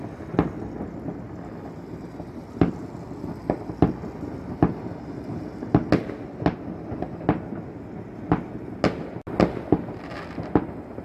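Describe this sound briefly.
Fireworks going off across the city.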